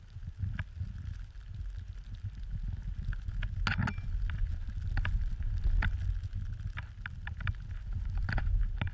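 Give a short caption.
Skis running through deep powder, heard as a muffled low rumble that swells and eases through the turns, with sharp knocks and clicks at irregular intervals.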